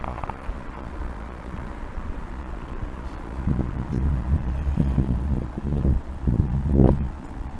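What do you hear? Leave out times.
A steady low rumble of street traffic.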